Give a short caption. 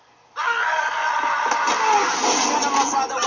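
Movie trailer audio playing at a lower level: a voice over a background bed.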